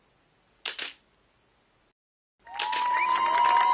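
A single smartphone camera shutter sound about a second in, from a phone on a selfie stick taking a group photo; otherwise near silence. Near the end, a crowd starts clapping and cheering.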